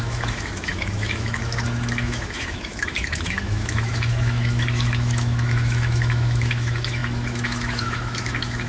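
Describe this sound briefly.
Kitchen faucet running in a thin stream into a stainless steel sink, with a cat lapping at the water in quick small clicks and splashes. Under it a steady low hum that shifts pitch a few times.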